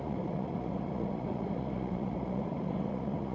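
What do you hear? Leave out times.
Steady drone of a moving vehicle heard from inside the cab: engine and tyre noise on a slushy road.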